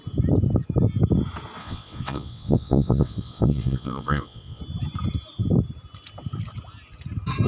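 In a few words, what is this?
wind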